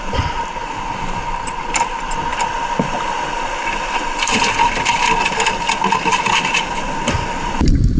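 Underwater sound: a steady mechanical whine with a crackle of sharp clicks, the clicks growing thick about four and a half seconds in. The whine cuts off near the end, giving way to a low rumble.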